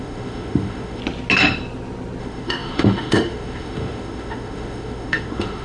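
Chopsticks and metal spoons clinking against white ceramic bowls as noodles are tossed and mixed: a scattering of light, irregular clinks, the loudest about one and a half seconds in.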